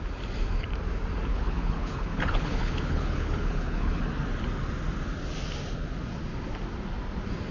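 Street traffic heard from the sidewalk: cars driving by over a steady low rumble, with a car passing close by partway through.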